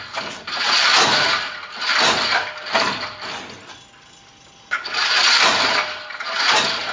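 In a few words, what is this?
motor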